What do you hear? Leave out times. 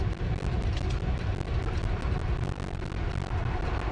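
Wind buffeting the microphone of a camera on a moving e-bike: a steady low rumble.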